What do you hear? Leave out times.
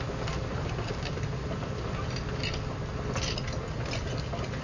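Caterpillar 335 Next Gen excavator's diesel engine running under load, with scattered knocks and scrapes of rock.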